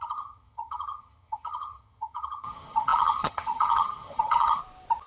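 A bird call repeated at a steady pace, about three short calls every two seconds. A single sharp snap comes just after the middle.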